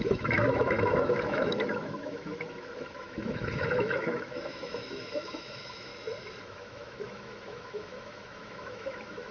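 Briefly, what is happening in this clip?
Scuba regulator breathing heard underwater.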